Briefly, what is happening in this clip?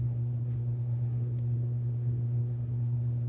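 Steady low-pitched machine hum, even in level throughout, with a few faint light ticks.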